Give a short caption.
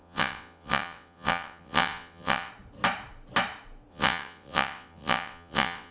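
A kitchen knife slicing a carrot into rounds on a wooden cutting board.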